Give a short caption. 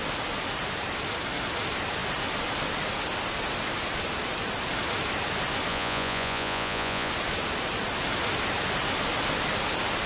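Steady static-like hiss with nothing else in it, growing slightly louder.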